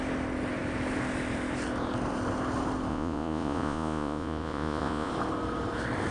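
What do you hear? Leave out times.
Mercury 150 V6 two-stroke outboard running at cruising speed on a bass boat, with wind on the microphone.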